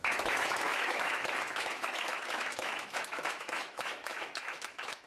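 Audience applauding, starting suddenly, dense at first, then thinning to scattered claps and dying away near the end.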